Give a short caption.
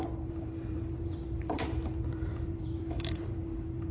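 Ratchet wrench with an 11 mm socket clicking in about five short bursts while nuts are snugged down onto the carburetor's plastic air intake.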